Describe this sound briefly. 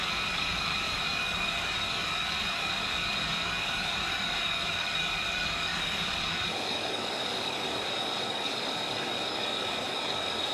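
F-35B's Pratt & Whitney F135 jet engine running during a hot reload: a steady rushing noise with several high whining tones.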